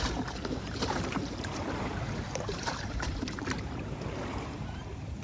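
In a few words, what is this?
boat motor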